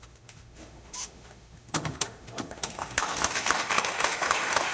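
Audience applauding: a few scattered claps about two seconds in, swelling a second later into steady applause from many hands.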